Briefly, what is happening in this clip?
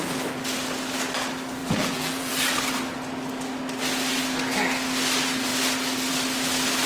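A thick plastic bag rustling and crinkling as it is handled around a cardboard shipping box of king crab legs, with scattered knocks from the box.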